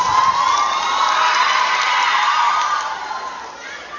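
Audience cheering, many voices at once, dying down over the last second.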